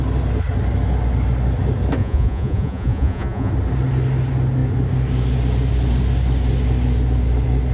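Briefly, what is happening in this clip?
Steady low rumble like an engine idling.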